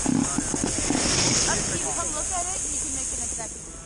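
Snowboard sliding over packed snow: a steady hiss with a few knocks in the first second, which fades as the board comes to a stop near the end. Faint voices are heard underneath.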